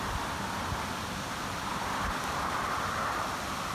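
Steady outdoor background hiss with light wind on the microphone, fairly quiet and even, with nothing standing out.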